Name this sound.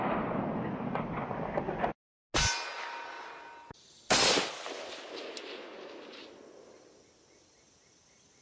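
rifle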